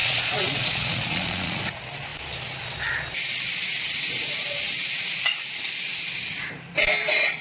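Chana vadas deep-frying in hot oil: a steady sizzle that dips briefly about one and a half seconds in, then runs on evenly until a short voice near the end.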